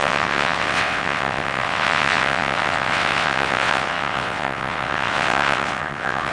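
Steady rushing of wind and water aboard a sailing catamaran under way, with a few sharp clicks, one just after the start and another about three and a half seconds in.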